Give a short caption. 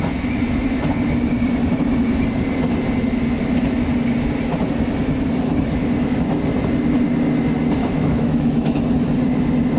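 Train running along the track at speed: a steady low hum and rumble of the wheels on the rails, with a faint high whine that comes and goes.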